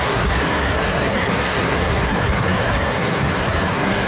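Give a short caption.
Heavy rain pouring down: a steady, dense hiss that holds at an even level throughout.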